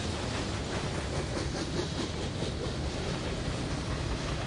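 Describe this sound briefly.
Double-stack intermodal train's loaded well cars rolling past, a loud steady rumble of steel wheels on rail with scattered clicks as the wheels cross the rail joints.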